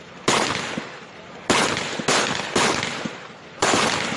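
Gunshots: five single shots at uneven intervals, each a sharp crack whose echo trails off over about half a second.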